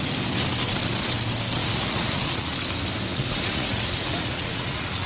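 Modified 4x4 pulling truck (a Chevy S10) with its engine running at a steady low speed, not revving, over a steady hiss.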